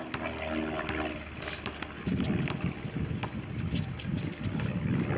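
A basketball bouncing on an outdoor asphalt court as a player dribbles, sharp separate knocks with shoe scuffs. From about two seconds in, a low rumbling noise rises under the bounces and stays the loudest sound.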